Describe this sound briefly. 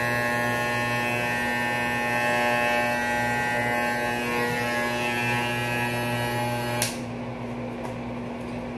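Corded electric hair clippers with a grade 1 guard running steadily, a mains-hum buzz whose tone shifts slightly as the blades pass through hair on the head.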